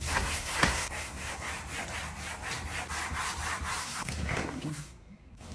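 A thin plastic sheet rubbed briskly back and forth under flat hands on a wooden tabletop, to charge it with static electricity. It makes a rapid scratchy rubbing in quick strokes that stops about four and a half seconds in.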